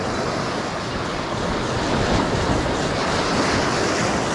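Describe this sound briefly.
Sea surf washing against the rocks, with wind buffeting the microphone.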